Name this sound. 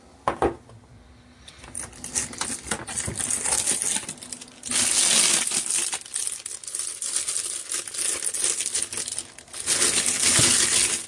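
plastic bag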